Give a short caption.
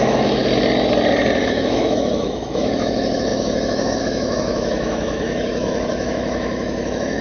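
Electric motor and gear drivetrain of a 1/10-scale RC rock crawler whining as it climbs a steep dirt hill, its pitch rising and falling with the throttle and stopping briefly several times.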